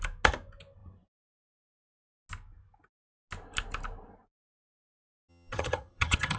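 Typing on a computer keyboard: several short bursts of quick keystrokes separated by silent pauses, the last burst starting past the middle and running on.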